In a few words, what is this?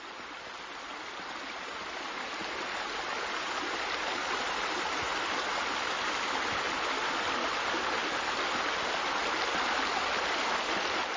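running water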